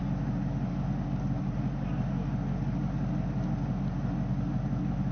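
Toyota rock crawler's engine running steadily at low revs as it crawls up a boulder ledge.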